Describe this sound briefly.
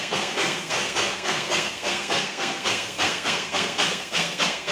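Darjeeling Himalayan Railway B-class steam locomotive working its way past at close range: a steady run of rapid, even exhaust chuffs over a constant hiss of steam.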